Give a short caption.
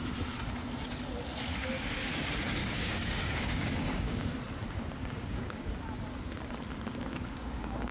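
Wet-street traffic.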